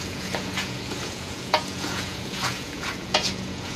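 Wooden spatula stirring chicken pieces, shallots and garlic in a stainless steel wok, with about five short scrapes and knocks against the pan over a faint, steady sizzle.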